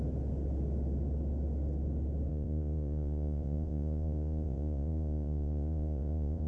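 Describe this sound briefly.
Inside the cabin of a Boeing 737-700 climbing after take-off: its CFM56-7B turbofans and the airflow make a steady, loud low rumble.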